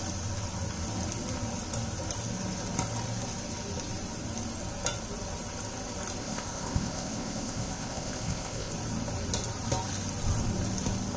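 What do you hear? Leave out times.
Batter-coated potato pieces deep-frying in hot oil: a steady sizzle with frequent scattered sharp pops.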